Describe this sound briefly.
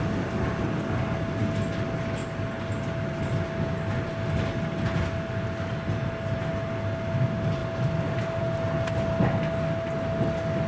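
Diesel railbus, a DR class 772 'Ferkeltaxe', running along a branch line: a steady rumble of engine and wheels on the rails under a constant high tone.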